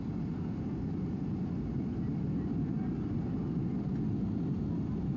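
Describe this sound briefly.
Steady cabin noise inside an American Airlines Boeing 757 on final approach.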